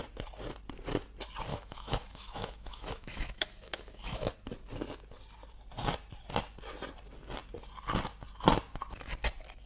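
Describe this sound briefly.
Close-miked crunching and chewing of a block of refrozen purple crushed ice: dense, irregular crackly crunches from bites and chewing.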